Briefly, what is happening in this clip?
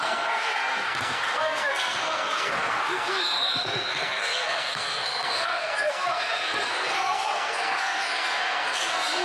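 Live gym sound of a basketball game: a basketball bouncing on a hardwood court amid constant indistinct voices of players and spectators, echoing in a large hall.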